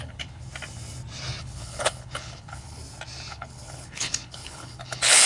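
Small metal clicks and rattles as bolts are fitted and started by hand in a motorcycle transmission outer cover. Near the end a cordless electric ratchet starts up suddenly, spinning a cover bolt in, and is by far the loudest sound.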